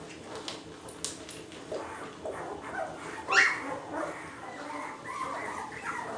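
Nine-day-old Labrador retriever puppies whimpering and squeaking in many short high cries, with one louder squeal about three and a half seconds in.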